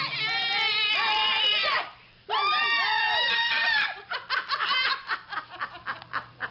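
Two high-pitched vocal outbursts with pitch sliding up and down, then laughter in quick pulses of about four a second that cuts off abruptly near the end.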